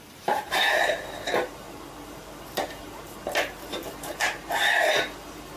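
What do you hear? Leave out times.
Kitchenware being handled: dishes and utensils clinking and knocking now and then.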